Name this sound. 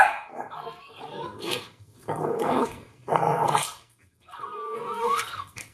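dog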